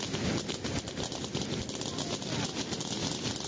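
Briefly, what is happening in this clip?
Fireworks going off in a dense, unbroken run of rapid bangs and crackles.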